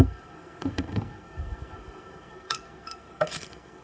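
Hard knocks and clatter of a plastic tub and wooden hive covers being handled and set down, the sharpest knock just after the start, with a few lighter clinks near the end. Underneath is a faint steady whine from the small motorized mite-wash shaker running.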